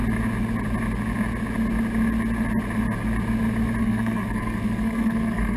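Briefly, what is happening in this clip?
Piper Navajo's twin piston engines and propellers droning steadily in cruise, heard inside the cockpit.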